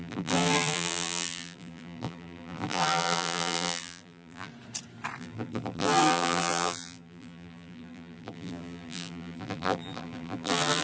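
Cordless ratchet backing out the plastic fender liner's screws: three whirring runs of about a second each, each rising in pitch as the motor spins up, with light clicks of handling between. Another run starts near the end.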